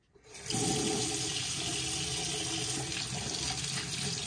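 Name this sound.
faucet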